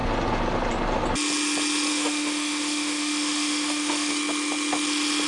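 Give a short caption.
Metal lathe running while a No. 38 twist drill bores a tapping hole into spinning brass bar stock.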